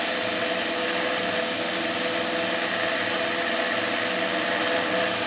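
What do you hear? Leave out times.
Tetras ultralight aircraft in cruising flight: the engine and propeller drone steadily at constant power, mixed with rushing wind noise over the externally mounted camera.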